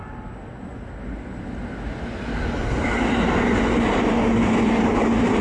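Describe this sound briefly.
E657 series limited express Hitachi passing through the station at speed without stopping.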